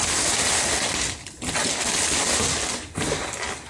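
Plastic packaging being handled while a computer is unpacked: crinkling and rustling in three or four stretches with short pauses between, with a few sharp knocks of packing material.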